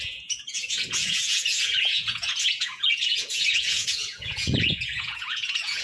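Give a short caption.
A flock of budgerigars chirping and chattering continuously in a busy, overlapping warble, with a few short lulls.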